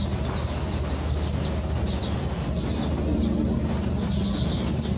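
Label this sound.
goldfinch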